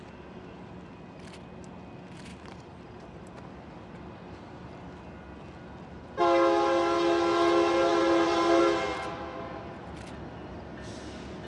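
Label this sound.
train horn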